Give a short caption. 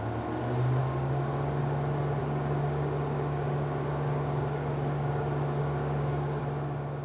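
CO2 laser cutter running a cut on clear acrylic.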